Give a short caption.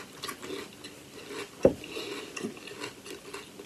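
A person chewing crunchy cereal up close, with small irregular crunches and mouth sounds.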